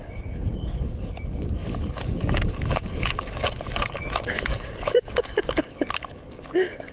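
Footsteps and knocks on the plank deck of a cable suspension footbridge, with a low rumble of wind and handling under them, the knocks thickest about two and a half to four and a half seconds in. In the last couple of seconds come several short, high yelps.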